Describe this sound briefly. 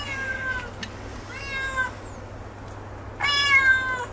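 A cat meowing, four drawn-out meows in a row.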